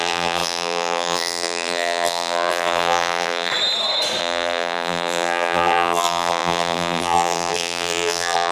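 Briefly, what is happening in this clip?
Live sound of a basketball game in a gym: a basketball bouncing on the hardwood court amid indistinct calls and shouts from players and spectators, echoing in the hall.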